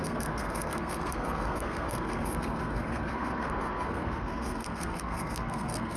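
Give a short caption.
English Crested guinea pig chewing a sprig of fresh herb leaves and stems.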